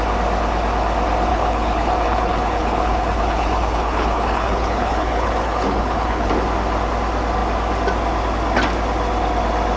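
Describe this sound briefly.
Diesel engine of a truck-mounted core drilling rig running steadily at constant speed.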